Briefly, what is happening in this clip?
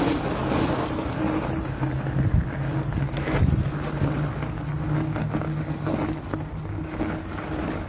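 InMotion V8 electric unicycle riding over fine gravel: the tyre crunching and crackling on the loose stones, with a steady hum from the hub motor underneath.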